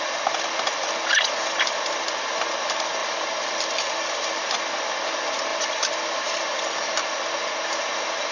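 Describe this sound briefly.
Scattered small clicks, scrapes and rustles of hands handling the electrical wires of an open fluorescent light fixture.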